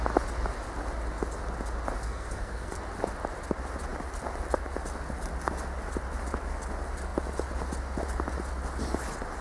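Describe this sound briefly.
Footsteps crunching and squeaking irregularly in snow, over a steady low rumble of city traffic.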